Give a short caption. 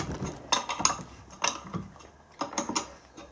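Metal tools clinking and a ratchet spanner clicking in short runs as the nuts on a steam engine's main bearing caps are tightened down, clamping the bearings onto the crankshaft.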